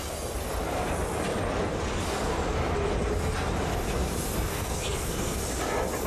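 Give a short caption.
Container wagons of a long intermodal freight train rolling past close by.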